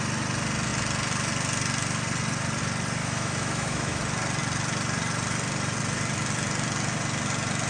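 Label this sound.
diesel locomotive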